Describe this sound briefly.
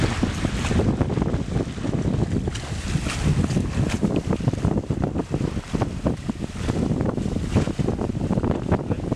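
Gusty wind buffeting the microphone over the rush of water from a boat under way, with uneven, choppy bursts throughout.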